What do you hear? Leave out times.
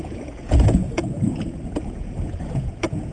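Water slapping and sloshing against a small boat's hull in irregular low thumps, with scattered sharp clicks and knocks.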